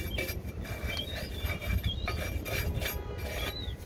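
Small hand wire brush scraping rust off the steel backing plate of a drum brake, in quick repeated strokes about three or four a second, cleaning the brake shoe contact points.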